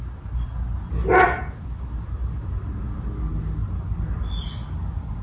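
54-inch Casablanca Nouvelle ceiling fan running with a steady low rumble. About one and a half seconds in, a dog barks once, louder than the fan.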